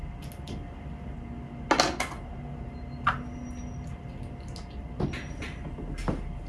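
Small plastic Kinder Joy toy pieces clicking and tapping as they are handled and fitted together by hand: scattered light clicks, the loudest a quick cluster about one and a half seconds in.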